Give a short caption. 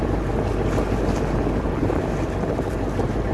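Steady drone of an outrigger fishing boat's engine, with wind buffeting the microphone.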